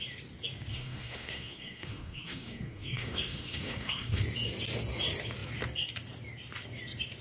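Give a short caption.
Night insects, crickets among them, calling in chorus.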